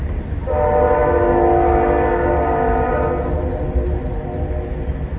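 Train horn sounding one long blast, a chord of several steady tones, starting about half a second in and fading out near the end, over a steady low rumble.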